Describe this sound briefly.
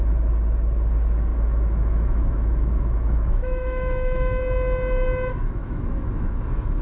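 A car driving along a highway, with a steady low rumble of road and engine noise.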